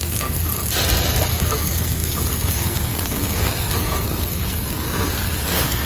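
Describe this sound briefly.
Skewered kebab meat sizzling faintly over a charcoal grill, with a steady low hum beneath and an occasional faint tick.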